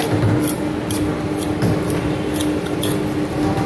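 A beagle licking vanilla ice cream from a stainless steel bowl: wet tongue strokes with irregular clicks and scrapes against the metal, about two to three a second.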